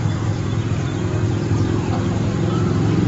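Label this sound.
rooster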